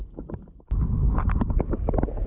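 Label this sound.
water splashing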